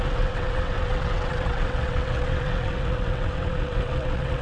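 BMW S1000RR inline-four engine running at low revs while the motorcycle creeps along at walking pace, with a steady one-note whine over the rumble.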